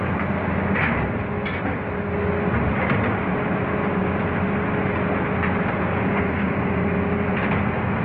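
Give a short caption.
Tata Hitachi crawler excavator's diesel engine running steadily under load while it works a clamshell grab.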